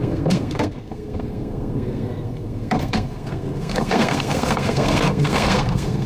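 Sharp clicks as a plastic cooler is opened, then ice rattling and crunching from about three and a half seconds in as a bonnethead shark is pushed down into the cooler's ice.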